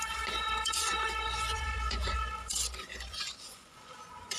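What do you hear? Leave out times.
Water being poured into a metal karahi of simmering fish curry and stirred in with a spatula, which knocks sharply against the pan several times. A steady high whine runs underneath.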